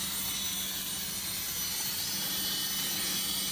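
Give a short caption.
CNC fiber laser cutting machine cutting through metal plate: a steady hiss of the cutting jet and spraying sparks, with a steady low hum underneath.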